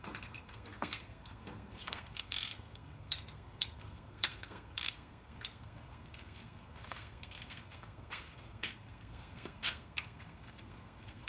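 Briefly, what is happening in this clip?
Scattered, irregular metallic clinks and taps of hand tools and parts being handled while working on a Ford 5.0L small-block engine block, over a faint steady low hum.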